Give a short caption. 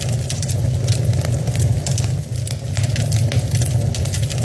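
Wood fire crackling, with many sharp, irregular snaps and pops over a steady low rumble.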